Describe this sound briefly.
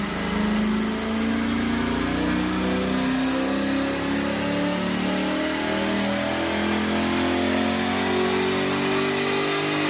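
Cammed LS3 V8 of a 2012 Corvette Grand Sport (Kooks headers, catless X-pipe, Borla exhaust) running on a chassis dyno: a steady low engine note.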